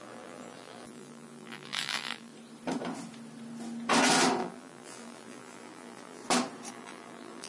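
White 3D-printed plastic parts and screws handled on a metal workbench. A few brief clattering knocks come first, the loudest about halfway through, then a single sharp click a couple of seconds later and a few light ticks.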